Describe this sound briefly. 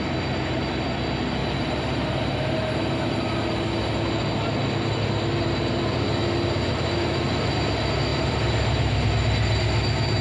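Indian Railways EMD-type diesel locomotive accelerating hard away from the station, its engine running loud at full power as it passes.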